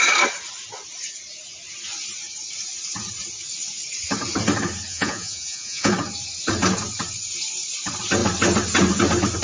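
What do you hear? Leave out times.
Chopped onions sizzling in hot oil in a metal karahi, a steady high hiss.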